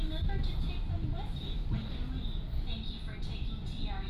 Shalun Line, Tainan City - In the carriage
From Bao'an Station to Tainan Station